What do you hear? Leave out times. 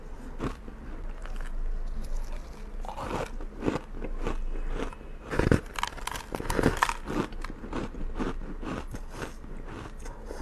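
A person biting into and chewing a slab of soft, powdery frozen ice close to the microphone: a dense, irregular run of sharp crunches and crackles.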